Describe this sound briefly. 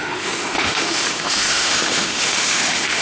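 Crinkling and rustling of a thin disposable plastic glove close to the microphone, with a couple of sharp clicks from handling.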